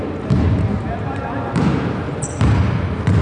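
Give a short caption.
Basketball being dribbled on a hardwood gym floor, about seven irregularly spaced bounces, with a few short high squeaks of sneakers on the court.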